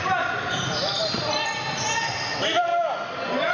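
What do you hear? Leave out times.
Basketball game on an indoor court: the ball bouncing on the hardwood as it is dribbled, mixed with players and spectators calling out and talking, all echoing in a large gym.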